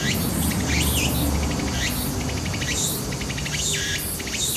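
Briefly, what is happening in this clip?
Insects calling in woodland.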